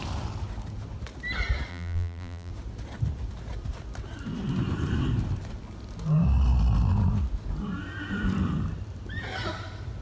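A horse neighing in several separate calls, the loudest about six and a half seconds in.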